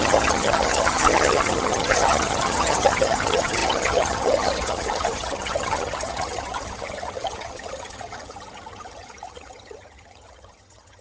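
Running water of a small stream, trickling and babbling with many little splashes, fading out slowly and evenly to silence near the end.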